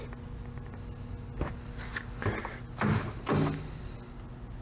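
A few knocks and taps from handling around a car's open door: two light taps, then two louder knocks about half a second apart past the middle, each with a short dull tail.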